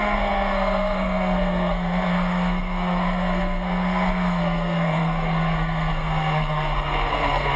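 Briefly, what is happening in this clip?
Suzuki GSX-R1000 sportbike's inline-four engine heard onboard at track speed, under a steady rush of wind noise.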